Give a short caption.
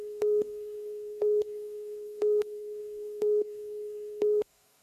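Videotape countdown leader.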